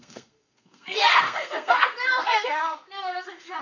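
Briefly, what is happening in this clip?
A few faint knocks and shuffles.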